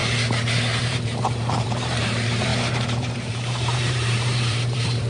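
A steady low hum, with faint rubbing and a few light knocks from a cloth rag being wiped along a sliding screen door's aluminium track.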